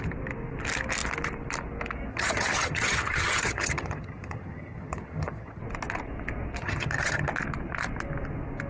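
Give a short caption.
Plastic packaging crinkling in several short bursts as it is handled.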